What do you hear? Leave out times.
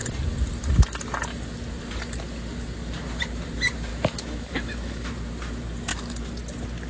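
Young ducks quacking and calling in short scattered bursts, with small clicks and splashes as they dabble in feed and water.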